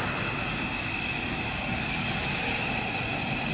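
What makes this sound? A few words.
train air brake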